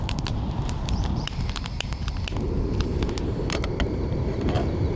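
Wood campfire crackling with sharp pops throughout. About halfway in, a frying pan of chopped green onions in freshly poured oil on a portable gas stove starts sizzling.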